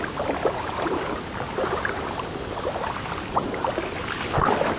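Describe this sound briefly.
Legs wading through a shallow, rocky creek: water sloshing and splashing in short, irregular bursts.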